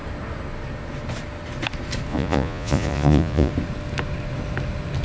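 Steady wind noise as a thunderstorm's gust front blows through the trees, with a cluster of sharp clicks and knocks about one and a half to three and a half seconds in.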